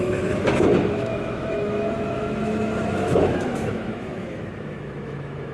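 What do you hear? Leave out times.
Volvo FE 300 recycling truck's diesel engine running under a hydraulic bin lifter tipping a wheeled plastic bin into the rear hopper, with about a dozen sharp clanks and bangs of the bin against the lifter and a wavering whine.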